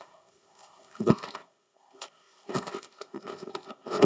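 Water splashing and sloshing in short bursts three times among swamp grass, with a faint short chirping call repeating about twice a second behind it.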